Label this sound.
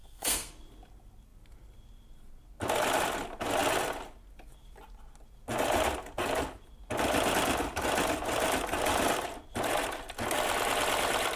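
serger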